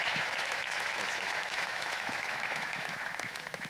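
Audience applauding, a dense patter of hand claps that thins out and dies away near the end.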